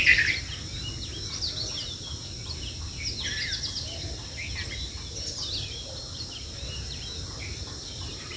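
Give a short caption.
Birds chirping and calling in short scattered calls over a faint, steady, high insect drone.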